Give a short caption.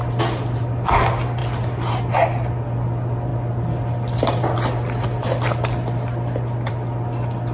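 Chef's knife cutting through a rack of smoked pork ribs on a plastic cutting board.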